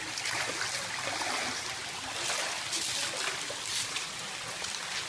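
Shallow stream trickling and splashing over rocks, with scattered footsteps clacking on stones and crunching dry leaves.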